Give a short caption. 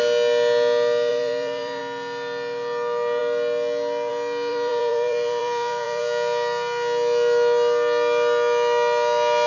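ACA Hurricane MKII 130 rotating warning siren starting up on its steady Alert signal.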